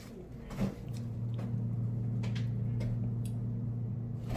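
A click about half a second in, then a steady low hum that runs for a few seconds and stops with a couple of clicks near the end.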